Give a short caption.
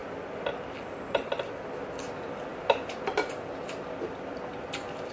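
Scattered light clicks and taps of dishes and utensils being handled while eating at a table, about six at uneven intervals, over a faint steady hum.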